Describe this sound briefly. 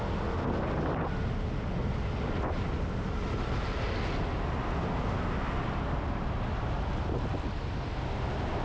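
Steady wind rush on the microphone of a moving motor scooter, over the scooter's running engine and the hiss of tyres on a wet road.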